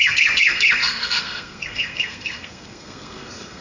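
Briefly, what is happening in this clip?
Rainbow lorikeets screeching in harsh, rapid bursts.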